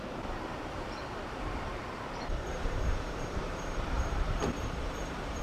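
Busy airport arrivals pick-up curb: a steady rumble of idling and passing cars and people moving with luggage, with a faint high beeping repeating about twice a second from about halfway in and one sharp click near the end.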